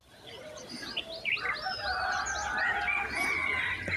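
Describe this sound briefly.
Small birds chirping and twittering, many short, quick calls overlapping.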